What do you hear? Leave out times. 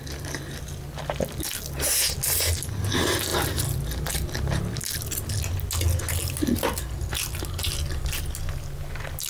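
Close-miked eating sounds.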